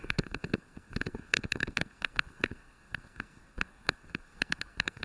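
A wheeled dog-sled rig rattling and clattering as it runs over a rough dirt track, heard close up: rapid, irregular clicks and knocks, several a second.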